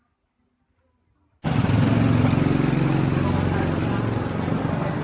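Street sound that starts suddenly about a second in: a motorcycle engine running close by, with people's voices.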